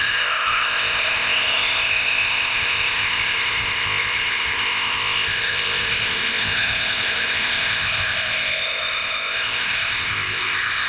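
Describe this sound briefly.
Two-stroke kart engine at racing revs, recorded onboard.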